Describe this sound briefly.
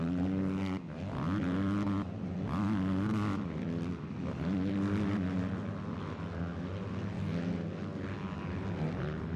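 Motocross bike engines racing on a dirt track, revving hard up and down through the gears.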